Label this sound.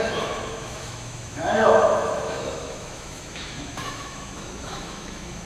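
voices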